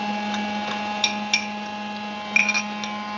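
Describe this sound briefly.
A spoon clinking against a small glass jar as ginger-garlic paste is scooped out into the wok.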